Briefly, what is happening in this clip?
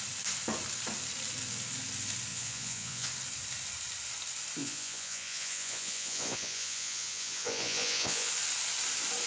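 Onion, tomato and green chillies sizzling in oil in a frying pan on a gas burner, a steady hiss, with a few short clicks and knocks of utensils.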